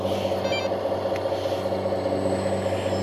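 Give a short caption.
Hydraulic pump of a 1/14-scale RC tracked skid-steer loader, the LESU Aoue-LT5, running with a steady whine.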